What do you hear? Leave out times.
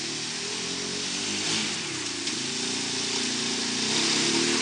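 Four-wheeler (ATV) engine revving up and down as the quad approaches through mud, growing louder.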